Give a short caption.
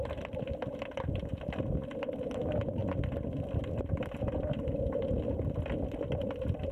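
Sea noise recorded under water: a muffled, steady hum with a dense crackle of tiny clicks throughout.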